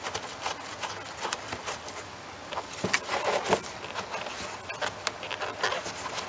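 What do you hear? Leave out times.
Irregular light clicks and scrapes of a gloved hand handling and working loose hard plastic engine-bay parts.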